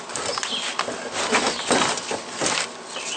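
A chair being shifted back into place on wooden deck boards: scattered knocks and scrapes, with one sharp knock a little past one and a half seconds in.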